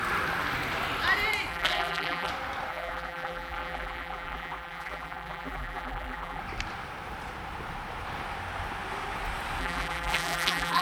Soundscapes > Urban
250609 09h31 Albi Bd Alsace Lorraine - Walkthough Female Triathlon (bike) - OKM1 Walking
Subject : Walking by while there's a Triathlon event going by. Female cyclists passing by in the walking direction. Date YMD : 2025 06 09 (Monday) 09h31. Location : Bd Alsace Lorraine Albi 81000 Tarn Occitanie France. Outdoors Hardware : Tascam FR-AV2, Soundman OKM1 Binaural in ear microphones. Weather : Clear sky 24°c ish, little to no wind. Processing : Trimmed in Audacity. Probably a 40hz 12db per octave HPF applied. (Check metadata) Notes : That day, there was a triathlon going on. Around 2min I stop by to face the road and let people zoom past. 3 cyclists do so before begin my path again.
OKM1, walking, monday, Tascam, pass-by, Tarn, Soundman, Outdoor, Albi, OKM-1, triathlon, cyclist, Occitanie, In-ear-microphones, bike, France, fpv, 81000, Binaural, ITD, female, 2025, City, june, OKM, FR-AV2, walk